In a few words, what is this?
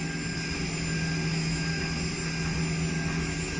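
CNC spindle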